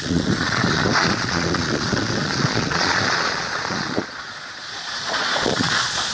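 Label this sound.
skis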